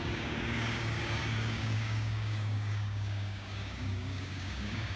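The four turboprop engines of a Lockheed C-130J Super Hercules at takeoff power as it rolls down the runway and lifts off: a loud, steady propeller drone over a deep hum. It is loudest about two seconds in and eases slightly a little later as the plane climbs away.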